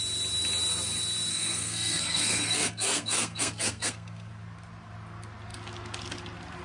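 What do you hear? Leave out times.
Cordless DeWalt drill driving a screw into a vinyl lattice cap.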